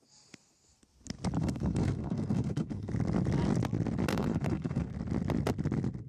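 Small hard wheels rolling over rough asphalt: a loud, gritty rumble with many small clacks that starts suddenly about a second in.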